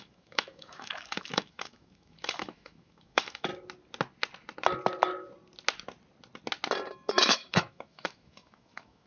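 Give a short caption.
Split-wood fire crackling, with many sharp, irregular pops and cracks.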